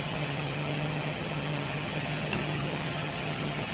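Steady low machine drone, like an engine or motor running without change.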